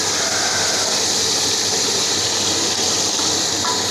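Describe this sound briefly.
Mutton broth (yakhni) poured from a small steel pot into a large aluminium pot of masala-cooked mutton: a steady splashing pour of liquid, with a few light knocks scattered through.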